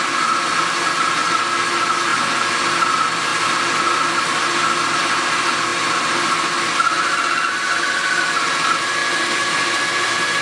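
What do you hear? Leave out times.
South Bend 13-inch metal lathe running at its top spindle speed with a steady whine.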